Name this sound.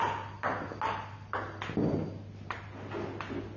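table tennis ball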